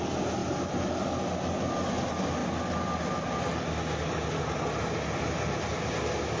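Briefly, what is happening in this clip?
Tractor-driven wheat thresher running steadily at full work, threshing wheat and blowing out straw and chaff, a loud unbroken mechanical churn.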